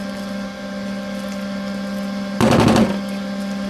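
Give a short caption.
Steady low electrical hum under scattered knocks and clatters of a silicone spatula stirring and scraping thick, half-cooked hot-process soap paste in a ceramic slow-cooker crock.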